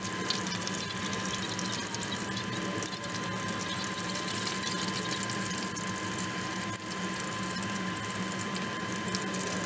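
Chicken wings deep-frying in hot oil in a wok: a dense, steady sizzle full of fine crackling. A thin, steady high tone sounds under it throughout.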